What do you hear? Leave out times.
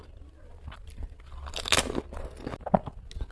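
Close-up eating sounds: crisp fuchka (panipuri) shells crunching between the teeth in about four loud bites, with chewing in between.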